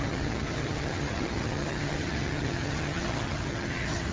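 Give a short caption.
Vehicles driving through flooded streets: a steady rush of engine and tyre noise through standing water.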